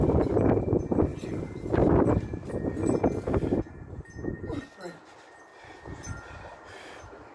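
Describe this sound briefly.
A man breathing hard in repeated loud gusts while doing a fast set of pull-ups on a wall-mounted bar.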